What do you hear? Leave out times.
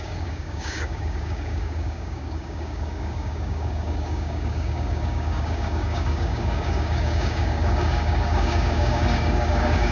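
DM62 diesel locomotive's two-stroke V12 engine running with a deep steady drone as it approaches hauling a train.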